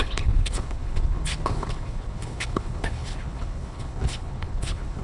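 Tennis serve and rally on a hard court: a series of sharp racket-on-ball hits and ball bounces, spaced irregularly, over a steady low rumble.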